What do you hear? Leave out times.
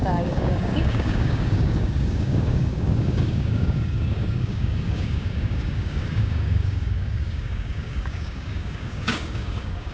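Wind buffeting the bare microphone of a helmet-mounted GoPro on a moving Honda Click 150i scooter: a steady low rumble, with the scooter's running mixed into it.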